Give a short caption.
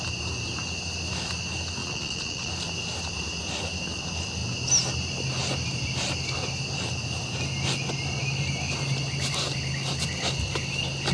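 Steady evening chorus of insects, a continuous high drone in two pitches.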